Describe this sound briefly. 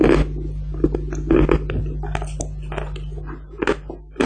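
Hard chalk ('Badger' chalk) bitten off and crunched between the teeth close to the microphone.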